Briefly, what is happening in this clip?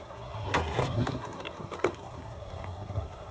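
2019 Ram Rebel pickup crawling over rocks at low speed: its engine drones steadily and low through the exhaust.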